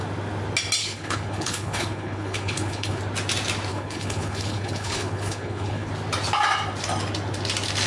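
Steel ladle clinking and tapping against a pan of cooked chickpea paste, in a run of short irregular clicks, over a steady low hum.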